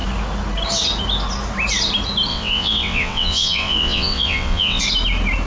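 Songbirds chirping and twittering: sharp high chirps about once a second, and a quick run of short stepping notes from about one and a half to four and a half seconds in.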